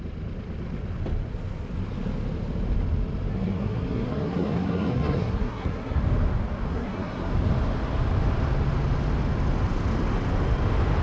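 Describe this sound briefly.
A car pulling away and driving.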